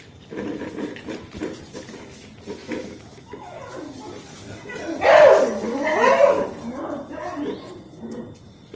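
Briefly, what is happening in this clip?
Beagle puppies eating kibble from plastic bowls: quick, repeated chewing and bowl noises.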